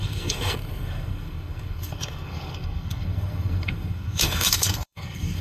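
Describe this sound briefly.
Small metallic clinks and rattles of hand tools (a ratchet and socket) being handled on concrete.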